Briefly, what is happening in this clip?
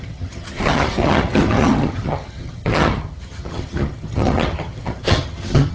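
Freshly lit wood fire in a wood-burning stove crackling as it catches.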